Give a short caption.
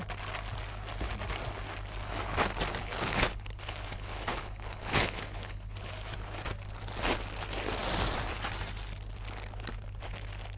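Clear plastic sari packaging crinkling and rustling as a net sari is pulled out of it and unfolded.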